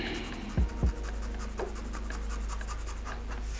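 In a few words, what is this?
marker pen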